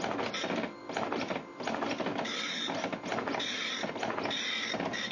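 Okidata Pacemark 3410 9-pin dot matrix printer printing a test page in graphics mode: the impact print head makes a rapid rasping buzz as it passes along each line. From about two and a half seconds in, a harsher, higher burst comes about once a second.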